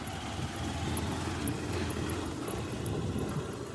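Motorbike engine running at low speed while riding over a rough sandy track, a steady low rumble.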